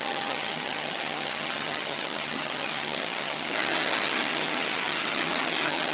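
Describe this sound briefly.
Tiered waterfall rushing.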